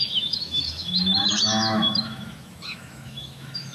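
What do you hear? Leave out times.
Farmyard sounds.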